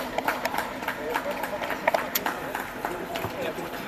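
Players' voices carrying across an outdoor football pitch, with scattered sharp taps and knocks of running footsteps on the turf.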